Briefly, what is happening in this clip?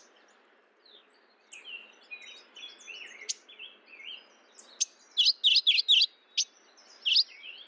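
Mourning warbler singing in short bursts of fast, rolling repeated notes.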